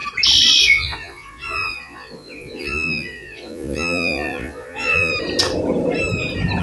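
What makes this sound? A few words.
bird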